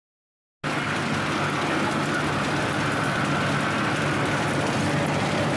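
Vibrating conveyor of a Skorpion 350EB wood-chipper line running, a steady rattling hiss of wood chips shaking along the metal pan over a low machine hum. It starts suddenly about half a second in.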